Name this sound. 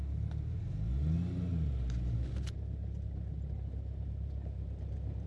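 buggy engine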